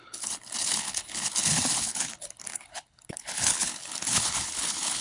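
Tissue paper rustling and crinkling as it is unfolded by hand from around a headset, in two spells with a brief pause about three seconds in.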